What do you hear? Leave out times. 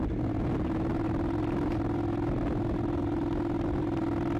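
Honda NC700's parallel-twin engine running steadily while the motorcycle rides up a loose gravel track, with stones clattering under the tyres.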